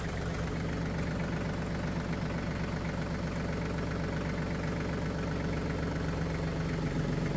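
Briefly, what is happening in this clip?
Branson 2515H compact tractor's diesel engine running steadily while its front loader hydraulics lift about 2,000 lb of concrete on pallet forks. The engine note shifts a few times during the lift.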